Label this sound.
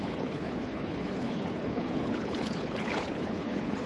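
river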